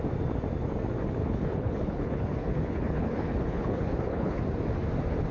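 Steady rush of wind and tyre noise from a car driving at highway speed, picked up outside the car on its rear deck. A low, even rumble with no engine note or other events standing out.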